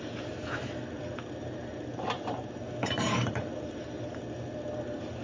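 Chef's knife slicing cherry tomatoes on a wooden cutting board: a few faint taps of the blade on the board, with a louder run of quick cuts about three seconds in.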